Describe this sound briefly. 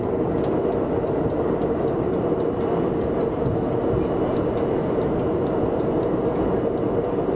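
Budd R32 subway car running on elevated track, heard from inside the car: a steady rumble of wheels on rail with a steady hum underneath, and light clicks over the rail joints.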